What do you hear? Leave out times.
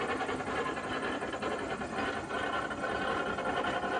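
An engine running steadily, a loud, continuous mechanical rattle with no change in speed.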